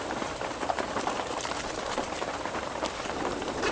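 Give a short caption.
Steady rain falling, with many small drop ticks close by.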